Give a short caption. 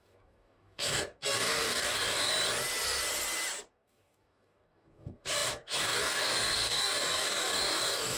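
DeWalt XR cordless drill boring into a timber beam with a large wood bit to cut out a mortise.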